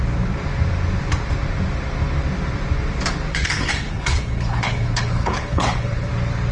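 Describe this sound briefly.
Steel transmission parts and hand tools clinking and scraping, over a steady low hum.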